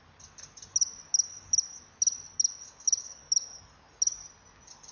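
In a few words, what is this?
kingfisher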